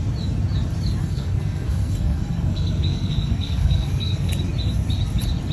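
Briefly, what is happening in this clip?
Open-field ambience: a steady low rumble.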